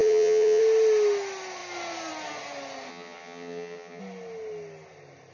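Porter-Cable 690 router motor running with a loud, steady whine, then switched off about a second in and spinning down, its pitch falling steadily as it coasts to a stop.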